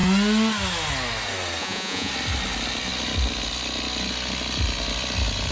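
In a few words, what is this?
chainsaw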